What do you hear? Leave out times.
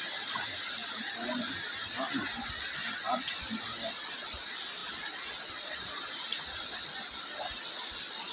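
Steady, high, continuous chirring of an insect chorus over the faint wash of a shallow river.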